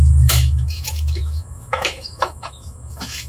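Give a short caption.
Spanner working the 10mm bolts on a turbo-to-downpipe flange, giving a scatter of sharp metallic clicks.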